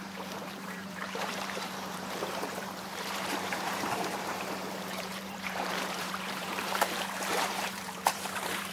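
Shallow sea water sloshing and lapping around people wading, with wind on the microphone and a steady low hum underneath; two short knocks near the end.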